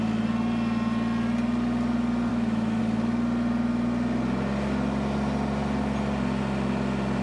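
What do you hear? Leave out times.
Kubota BX compact tractor's three-cylinder diesel engine running steadily at high revs, about 3,100 rpm, driving the loader hydraulics at 2,000 psi as the pallet forks lift a heavy load.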